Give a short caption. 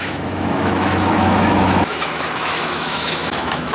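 A thin, shiny metal sheet rolled into a tube being slid over a plastic jug and set down on cardboard: rubbing and scraping, with scattered light clicks and taps.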